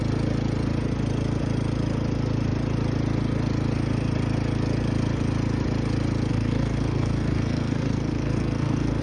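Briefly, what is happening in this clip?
Craftsman riding lawn mower's engine running steadily under way, holding an even pitch with rough mechanical noise over it.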